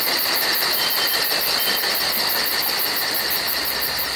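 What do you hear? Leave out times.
Insects chirping in a steady chorus.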